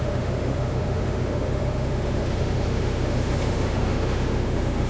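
Steady low drone of a car's engine running, heard from inside the cabin.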